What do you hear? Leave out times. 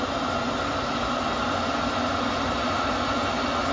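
A couple of short clicks.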